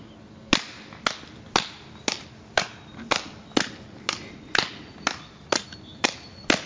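Two people slapping their hands together in a patty-cake style clapping routine: about thirteen sharp, evenly paced slaps, roughly two a second.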